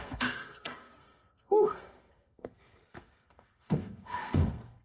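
Close handling noise: several sharp knocks and clunks, a short sound falling in pitch just under two seconds in, and another cluster of knocks and rustling near the end.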